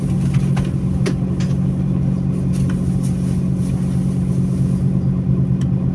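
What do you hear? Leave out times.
Mercedes-Benz Conecto G articulated city bus with its diesel engine idling steadily.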